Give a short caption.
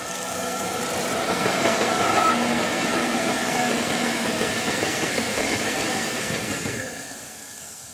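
Four coupled EF64-1000 DC electric locomotives running light past the listener.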